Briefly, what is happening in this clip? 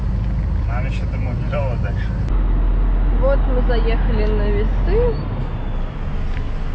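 Iveco EuroStar truck's diesel engine running at low speed, heard from the cab.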